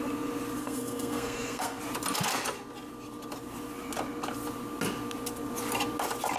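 Sharp plastic clicks and knocks as single-serve coffee pods are handled and a Keurig brewer's pod holder is worked open, a loud cluster about two seconds in and more near the end, over a steady low hum.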